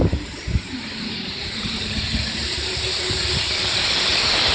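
Wormald fire suppression system discharging through its spray nozzles into a grader's engine bay: a steady hiss of spray that grows louder. A loud knock or rumble right at the start.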